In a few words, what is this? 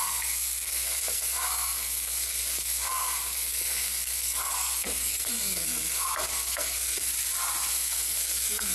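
frying pan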